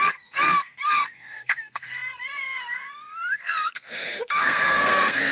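High-pitched screaming voice: several short squeals in the first second and a half, a wavering stretch in the middle, then one long held scream near the end.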